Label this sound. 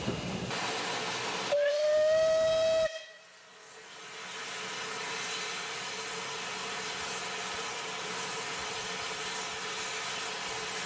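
steam locomotive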